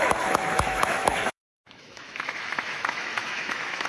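Audience applause with dense clapping, broken by a brief silence about one and a half seconds in, then more applause with a duller sound.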